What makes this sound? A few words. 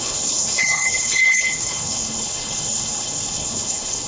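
oven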